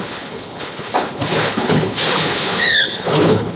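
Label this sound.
knocks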